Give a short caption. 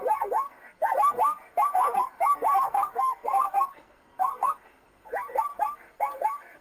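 Zebras barking: runs of short, quickly repeated yelping calls.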